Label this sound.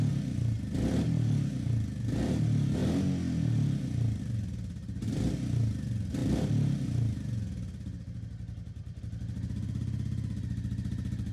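motorcycle exhaust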